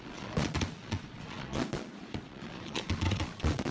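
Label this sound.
fireworks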